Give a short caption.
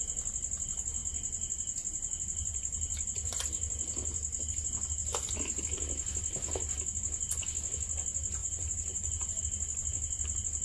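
Crisp puri shells being cracked open with the fingers and crunched while eating, heard as scattered short sharp cracks over a steady high-pitched whine and a low rumble.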